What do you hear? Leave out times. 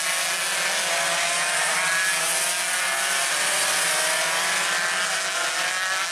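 Several Yamaha RX King two-stroke single-cylinder race motorcycles at high revs, their pitch climbing again and again through gear changes as they race past together.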